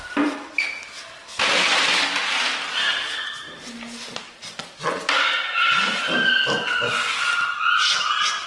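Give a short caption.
Puppy play with a rag and a can.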